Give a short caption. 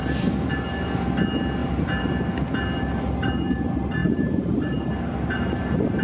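Ex-Amtrak EMD F40PH diesel locomotive rolling slowly toward the listener with its two-stroke V16 engine rumbling, growing a little louder as it nears.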